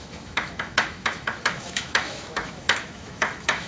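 Chalk writing on a chalkboard: a quick run of sharp taps and short strokes, several a second, as the words are written out.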